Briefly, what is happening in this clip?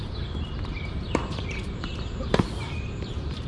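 Tennis balls being struck by racquets and bouncing on the court.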